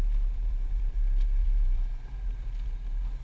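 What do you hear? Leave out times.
Suzuki Ozark ATV engine running under way, heard through a heavy low rumble on the helmet-mounted camera's microphone.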